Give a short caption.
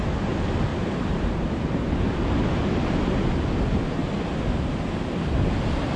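Sea surf breaking against concrete tetrapods and washing over a pebble shore.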